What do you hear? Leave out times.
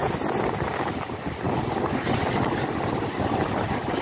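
Passenger train running on curving track, heard from an open coach window: a steady rumble of wheels on rail with a few sharp knocks.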